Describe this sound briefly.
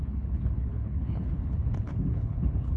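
Pickup truck driving slowly with a utility trailer in tow: a steady low engine and road rumble, with scattered light clicks and rattles.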